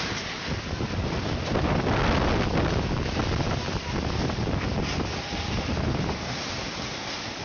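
Tornado-force wind blasting across the phone's microphone: a dense, continuous rush of wind noise, strongest about one and a half to two and a half seconds in.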